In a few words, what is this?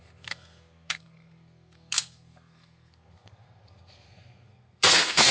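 rifle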